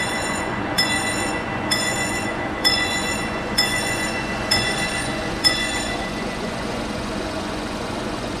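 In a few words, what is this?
crossing bell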